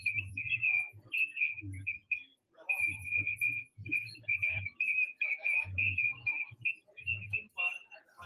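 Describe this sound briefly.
Unintelligible, distorted speech with a shrill, squeaky ringing that pulses with the syllables.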